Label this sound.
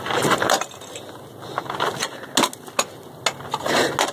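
thrown objects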